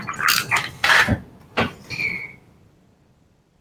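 A handful of short, light clicks and brief rustles spread over the first two and a half seconds, then near silence.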